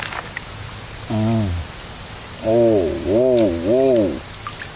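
Steady high-pitched chorus of crickets and other insects. Over it come four short, low hums that rise and fall in pitch: one about one and a half seconds in, then three close together between about three and four seconds in.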